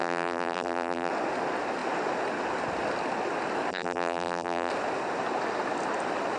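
Steady rush of flowing river water, with a couple of faint ticks.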